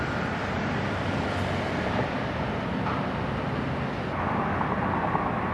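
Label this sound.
backup alarm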